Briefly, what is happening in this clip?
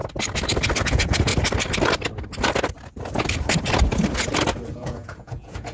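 Quarter-inch ratcheting wrench with a 10 mm hex drive bit clicking in quick back-and-forth strokes as it unscrews a dashboard bolt.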